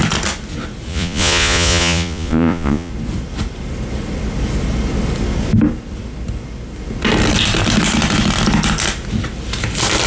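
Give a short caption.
Tarot deck being riffle-shuffled by hand, again and again.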